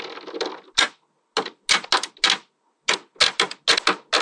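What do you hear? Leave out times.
Small magnetic balls clicking sharply as they snap together, in quick irregular runs.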